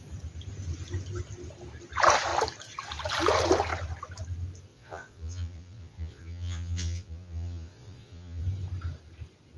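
Floodwater sloshing and splashing around a person wading knee-deep, with two loud splashes about one and a half and three seconds in, then scattered small splashes and drips.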